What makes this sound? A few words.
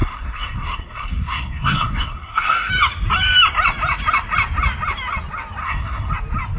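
bird flock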